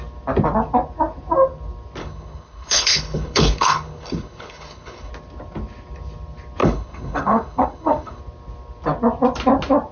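Orpington hen clucking in short runs of quick notes, three times, with sharp taps or knocks in between; the loudest two come about two and a half to three and a half seconds in.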